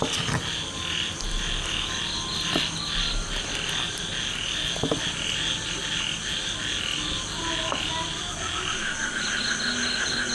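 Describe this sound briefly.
A chorus of frogs calling at night in fast, steady pulsing trills.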